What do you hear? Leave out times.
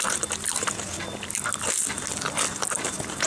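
Close-miked chewing and crunching of crispy fried samosa, played at double speed, a dense irregular run of sharp crackles and clicks.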